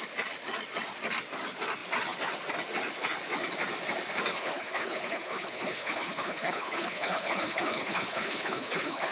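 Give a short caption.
Shuttleless rapier loom with a dobby head running at speed, weaving cotton grey cloth: a loud, fast, even mechanical clatter with a hissing rattle.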